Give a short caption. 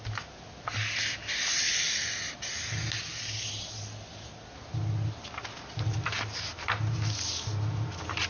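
Square of origami paper handled and folded by hand: the sheet rustles and slides on the tabletop in several bursts, fingers rubbing it flat along a crease, with a few sharp paper clicks.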